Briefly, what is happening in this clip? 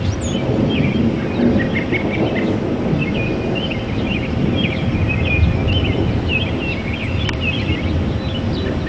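Wind rushing over the microphone ahead of an approaching thunderstorm.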